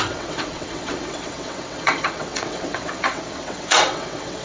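Zenith record changer's mechanism cycling after a record drop: soft irregular clicks and ticks as the tonearm swings over, then one sharper click near the end as it sets the needle down on the record.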